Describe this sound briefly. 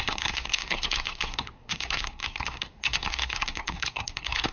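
Fast typing in bursts on a CoolerMaster Quickfire TK mechanical keyboard with clicky Cherry MX Green switches.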